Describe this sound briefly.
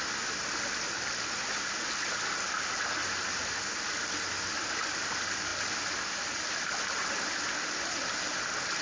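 Shallow water flowing down over concrete steps, a steady trickling rush with a few small splashes.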